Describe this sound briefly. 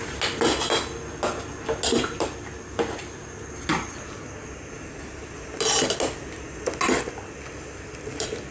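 Metal ladle clinking and scraping against a metal cooking pot as soup is stirred.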